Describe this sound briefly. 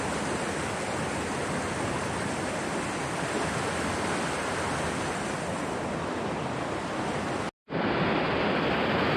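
Steady rushing of a mountain stream's water over rocks, an even hiss.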